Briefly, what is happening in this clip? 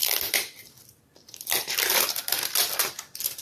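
Thin plastic wrapping on a plastic surprise-ball capsule crinkling and tearing in short, irregular bursts as its peel-off zipper strip is pulled away by hand; the strip is not peeling cleanly.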